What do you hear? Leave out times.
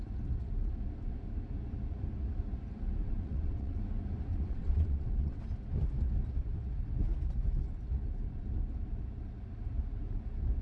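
Vehicle driving along a beach, heard from inside the cab: a steady low rumble of engine and tyres, with a few faint clicks here and there.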